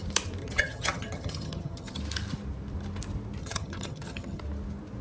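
Folded paper slips crinkling and rustling as one is picked out of a plastic mesh cup and unfolded, with scattered sharp crackles of paper.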